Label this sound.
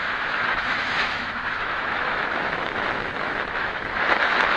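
wind noise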